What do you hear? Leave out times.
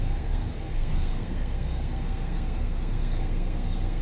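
Interior noise of a Volvo B9TL double-decker bus on the move: the steady low rumble of its 9.4-litre six-cylinder diesel engine and road noise.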